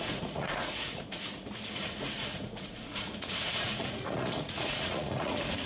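Gloved hands tossing and spreading oiled beetroot sticks on a parchment-lined baking tray: an irregular rustling and shuffling of wet pieces on the paper, with a few louder rustles.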